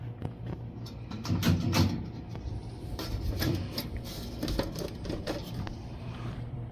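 Rustling and scattered light clicks of a hand and sleeve handling the sheet-metal flue fittings of an old gas boiler, loudest about one and a half seconds in, over a steady low hum.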